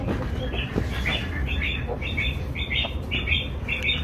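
Small birds chirping: a quick run of short, high chirps, a few each second, starting about a second in, fairly quiet.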